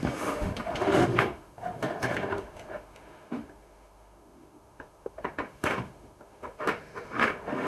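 Plastic K'nex rods and connectors clicking, knocking and rubbing as the model is handled and shifted about on a wooden tabletop, in bursts with a short lull about halfway through.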